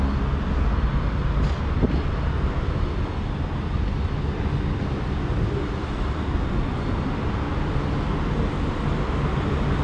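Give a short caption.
Steady road traffic on a wide city avenue, cars passing continuously.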